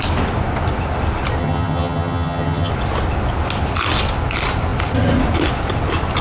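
Crisp crunching bites into a raw green vegetable dipped in seafood sauce, two sharp crunches about four seconds in, followed by chewing and a short low hum from the eater.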